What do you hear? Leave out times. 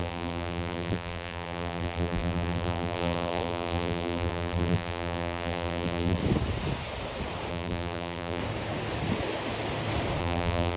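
Wind buffeting the microphone in uneven gusts over the steady wash of choppy sea waves.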